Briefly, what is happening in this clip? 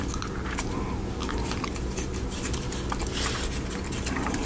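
Wooden puzzle-kit pieces being handled and pushed together: scattered small clicks and light rubbing of thin wood, ending in a sharp click as a piece snaps into place.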